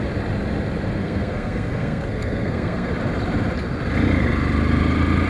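Motorcycle engine running under way, with steady wind noise. About four seconds in, the engine gets louder and its pitch climbs slightly as the rider accelerates.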